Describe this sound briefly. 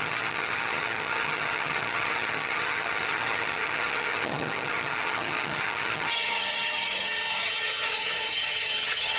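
Large circular saw blade of a breast bench sawmill ripping Douglas fir. Its steady whine while running free alternates with three stretches of loud cutting noise as boards are fed through it.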